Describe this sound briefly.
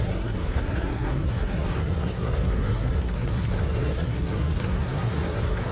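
Space Shuttle Main Engine, a liquid-hydrogen and liquid-oxygen rocket engine, firing steadily on a test stand. It makes a loud, continuous, deep exhaust noise with no change in level.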